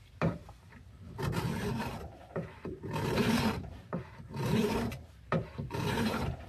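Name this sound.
knife sharpening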